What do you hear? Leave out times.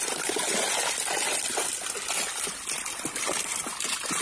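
Mass of live fish thrashing in shallow water crowded inside a net, a constant jumble of quick splashes, slaps and sloshing.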